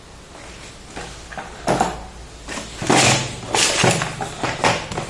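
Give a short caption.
Cardboard toy box being set down and handled on a hard tiled floor: a few knocks and scuffs.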